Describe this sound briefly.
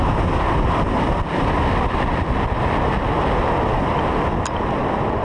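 Wind rushing over the microphone of a camera mounted on a hang glider in flight, a steady loud rush that slowly eases as the glider slows on its low final approach to landing.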